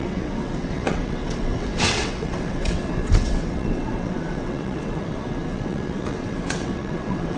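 A few sharp plastic clicks and one short scrape as an LED light strip is handled and pressed into place on a light-box panel, over a steady background hiss.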